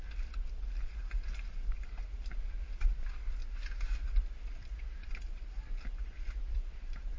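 Rumbling and rubbing on the microphone of a camera carried through a dark crawl tunnel, with scattered scrapes and clicks from the crawling.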